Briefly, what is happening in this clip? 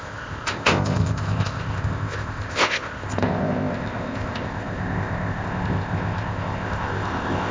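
Repair work on an electric mobility scooter: scattered clicks and knocks of tools on metal and plastic, with a few short loud bursts.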